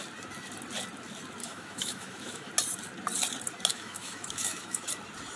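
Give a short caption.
A metal spoon stirring puffed rice mixed with ghugni in a stainless steel bowl. The spoon makes irregular scrapes and clinks against the steel.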